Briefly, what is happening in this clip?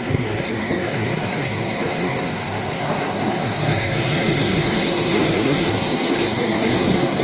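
Small waves breaking and washing up a sandy beach.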